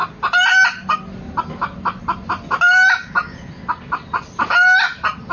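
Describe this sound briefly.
Chicken cackling.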